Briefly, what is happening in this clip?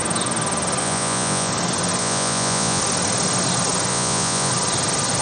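Insects trilling steadily at a high pitch, a continuous fine pulsing buzz over a steady outdoor background hiss.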